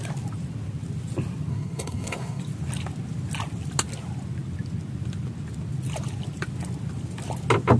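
Scattered small clicks and rattles as a fishing jig, its hooks and leader are handled while a caught fish is unhooked, over a steady low hum. There is a sharp click about three and a half seconds in and a short cluster of louder knocks about seven and a half seconds in.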